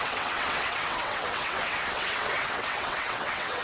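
Audience applauding loudly: dense, steady clapping from many hands.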